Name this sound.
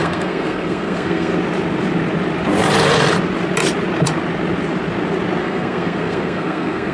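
sewing machine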